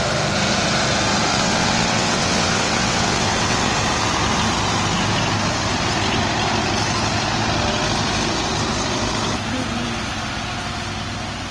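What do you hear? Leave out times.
Diesel tractor engines of a Massey Ferguson 260 and a Belarus, hitched in tandem, working hard under heavy load to pull a trolley loaded with sugarcane.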